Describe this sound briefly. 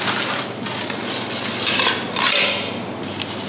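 Large knife working through a giant bluefin tuna, scraping along the backbone as the loin is cut free, with several sharp clacks of the blade.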